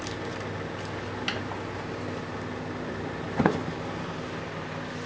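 Steady low electrical hum, with a faint tick about one and a half seconds in and a louder short clatter of a steel kitchen utensil being handled a little past halfway.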